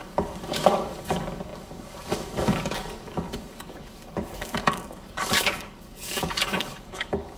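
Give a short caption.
A pen scratching on paper as an inscription is written in a book, in short irregular strokes with light knocks and handling sounds between them.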